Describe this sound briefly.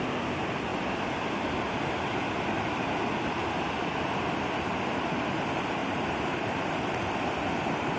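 Rushing mountain stream, a loud steady roar of white water tumbling over rocks.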